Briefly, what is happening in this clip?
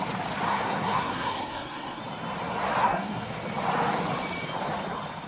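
Military transport helicopter running low over the ground.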